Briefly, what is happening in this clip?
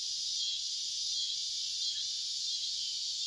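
Evening insect chorus, a steady high-pitched buzzing hiss of many crickets and other insects together.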